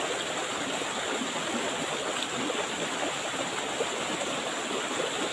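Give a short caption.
Stream water cascading over boulders into a rock pool, with small waterfalls behind: a steady, unbroken rushing of water.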